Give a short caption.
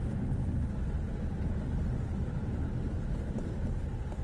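Car driving at a steady speed.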